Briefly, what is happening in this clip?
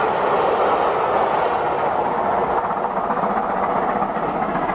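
Model train running past on layout track.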